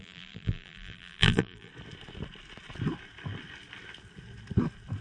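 Muffled underwater sound picked up through a camera's waterproof housing: a low rumble of water noise with scattered soft knocks, and two sharp clicks, one about one and a half seconds in and one near the end.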